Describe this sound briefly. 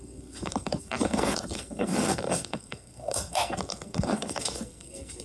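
Handling noise.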